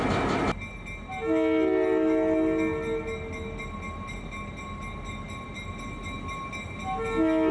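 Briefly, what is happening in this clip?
A GP38-2 diesel locomotive runs past close by, with engine noise and sharp clicks from the wheels over the rail.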